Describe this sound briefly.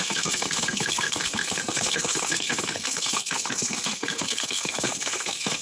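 Several hand percussion instruments played at once in a fast free jam: palms beating rapidly on two hand drums, mixed with shakers and a frame drum. It comes across as a dense, unbroken clatter of strikes with no clear beat.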